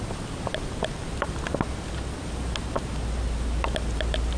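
About eleven short, sharp clicks at irregular intervals, the loudest a little under one and a half seconds in, over a faint low hum that comes in about one and a half seconds in.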